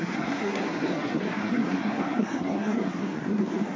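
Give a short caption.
Outdoor city street ambience: a steady noise of road traffic and wind on the microphone, with indistinct voices.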